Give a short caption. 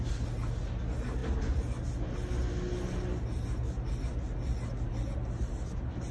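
Pencil drawing small circles on a sheet of paper: light, continuous scratching of the tip on the paper, over a steady low hum.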